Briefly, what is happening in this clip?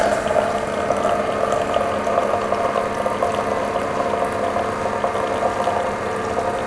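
Keurig K-Compact single-serve brewer dispensing hot chocolate into a stainless steel mug.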